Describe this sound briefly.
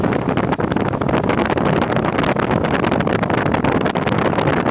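Steady rush of air over a glider in flight, heard from inside the cockpit, with a faint high whistle that wavers in pitch.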